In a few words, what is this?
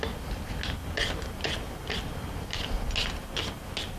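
vegetable peeler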